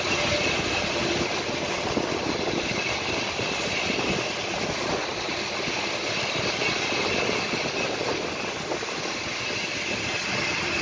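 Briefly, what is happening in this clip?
Frecciarossa high-speed electric train pulling into a station.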